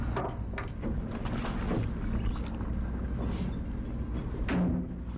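A fishing boat's engine runs steadily with a low hum, mixed with wind on the microphone and water noise. Short knocks come through now and then, the loudest about four and a half seconds in.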